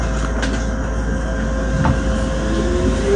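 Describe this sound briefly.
Docklands Light Railway train pulling away and picking up speed, with a steady low rumble and occasional clicks from the running gear.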